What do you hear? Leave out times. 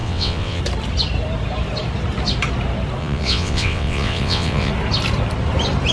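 Hands rubbing and swishing squid in a stainless steel bowl of water, with small splashes and drips as the squid is rinsed clean.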